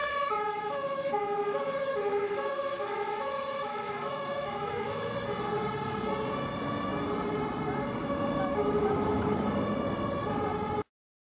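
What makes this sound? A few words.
fire engine siren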